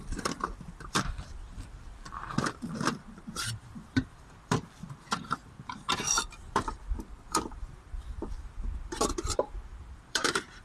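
Irregular sharp clicks and light clatter of a nested camping cookset being taken apart and set down on a wooden cutting board: small metal pots, a frying pan and a lid knocking together. Short bursts of rustling from handling bags of food come in between.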